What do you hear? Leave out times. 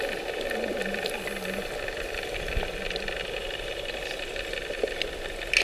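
Muffled underwater sound picked up by a submerged camera: a steady hum with a few faint clicks scattered through it.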